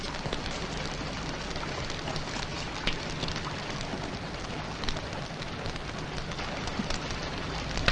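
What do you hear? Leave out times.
Steady rush of water falling from a small waterfall down a rock face.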